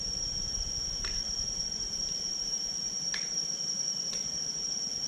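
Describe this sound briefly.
Steady, high-pitched insect drone, a continuous shrill trill.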